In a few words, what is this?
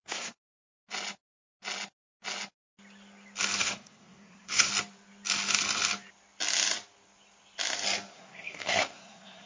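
metal cutting and welding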